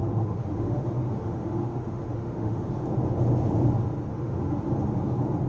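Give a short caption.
Car interior road and engine noise picked up by a dashcam's built-in microphone while driving at steady speed: a steady low rumble.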